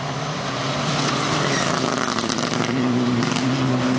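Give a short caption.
Rally car engines running hard on a gravel stage, with some rises in pitch as they accelerate, growing steadily louder.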